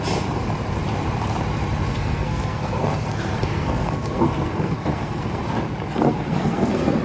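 Medium-duty tow truck's diesel engine running steadily at low speed while it pulls a forklift on its wheel-lift.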